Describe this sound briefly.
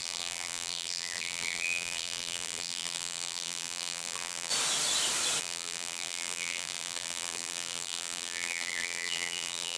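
Open-air ambience of steady background noise.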